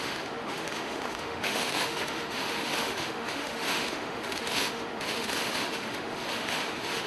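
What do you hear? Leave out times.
Clear plastic sterile drape crinkling and crackling in irregular bursts as it is handled and fitted over a Da Vinci Si robot's camera arm.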